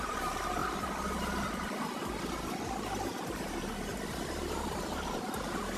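Wire shopping cart rolling over a concrete floor, a steady low rumble with rattle from the wheels and basket.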